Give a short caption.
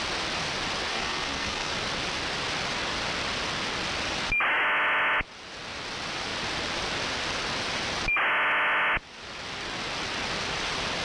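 AM radio static from an RTL-SDR receiver tuned to the 131.550 MHz ACARS channel, broken by short bursts of ACARS data tones sent from an aircraft.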